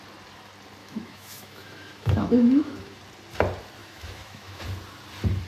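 Minced meat with onions and green peppers sizzling faintly in a frying pan as it is stirred with a wooden spoon, with one sharp knock about three and a half seconds in.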